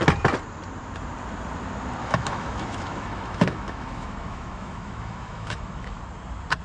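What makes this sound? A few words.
clicks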